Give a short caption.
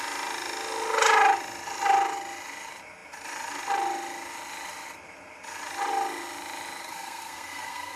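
Wood lathe running with a steady hum while a Robert Sorby ring tool hollows the inside of an end grain bowl.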